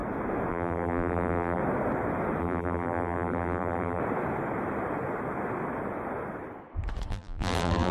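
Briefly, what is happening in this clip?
Rock-blasting explosions.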